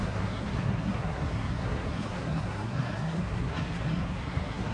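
Busy street traffic, mostly motorbikes, with a steady low engine drone.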